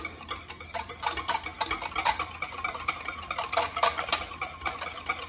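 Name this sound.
whisk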